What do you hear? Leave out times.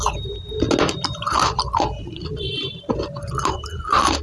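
Close-miked mouth sounds of someone eating spoonfuls of a thick brown powdery paste: continuous chewing with crunching, crackling clicks and wet smacks.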